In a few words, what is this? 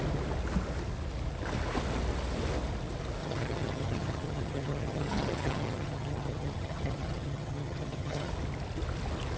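waves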